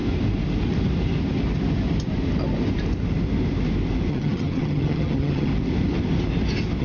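Steady low rumble of airliner cabin noise on the descent to landing: engine and airflow noise heard inside the cabin. A held tone fades out just after the start, and a few faint clicks sit on top.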